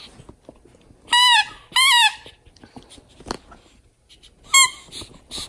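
Squeaker inside a plush bat toy squeezed by a dog's bite: two loud squeaks about half a second apart, then a shorter one near the end, with soft chewing and rustling on bedding between them.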